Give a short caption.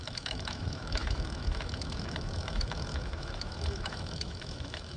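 A city-share bicycle being ridden along a street: a steady low rumble of the tyres and air moving past, with frequent small rattles and knocks from the bike over the road surface.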